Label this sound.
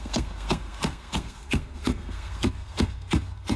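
hammer tacker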